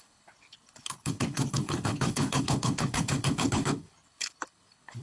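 Hammer tapping a nail, a quick even run of about eight light strikes a second for about three seconds, fixing an insect screen to a window frame. A few faint knocks follow.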